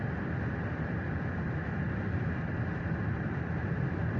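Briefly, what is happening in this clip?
Steady road and engine noise inside a car's cabin at highway speed: an even rush of tyre and wind noise that doesn't change.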